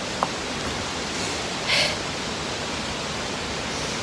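Steady outdoor hiss, with a small click about half a second in and a short, sharp scuff near the middle.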